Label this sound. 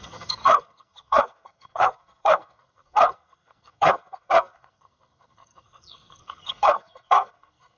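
dog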